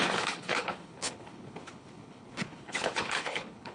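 Sheets of paper rustling and crinkling as they are handled and laid flat on a table, twice: briefly at the start, and again about three seconds in.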